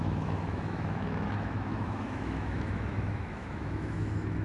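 New Flyer XD60 articulated city bus driving slowly past close by, its engine giving a steady low drone mixed with road noise.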